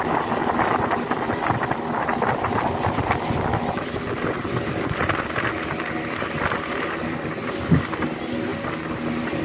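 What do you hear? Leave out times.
A 75-horsepower speedboat's outboard motor running steadily at cruising speed, with water rushing past the hull and wind buffeting the microphone.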